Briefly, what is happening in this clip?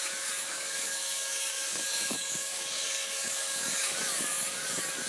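Power tools working dry log stumps.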